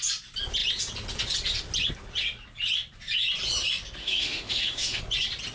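A flock of budgerigars chattering and squawking as they feed together, with short calls following one another quickly and overlapping.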